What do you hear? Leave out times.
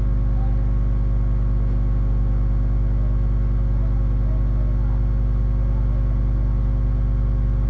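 Steady electrical mains hum: a low, unchanging buzz with a stack of overtones.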